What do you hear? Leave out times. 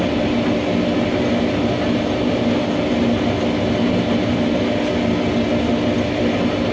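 Small metal lathe running with its chuck spinning while a cordless drill turns the feed handwheel to power the cut.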